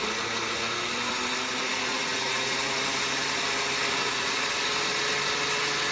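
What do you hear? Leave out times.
Countertop blender motor running steadily, blending strawberries, blueberries and almond milk into a smoothie.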